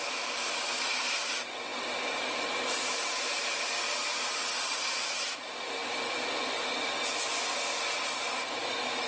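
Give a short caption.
Belt sander running while a rubber recoil pad and the wooden stock behind it are sanded on the slack side of the belt.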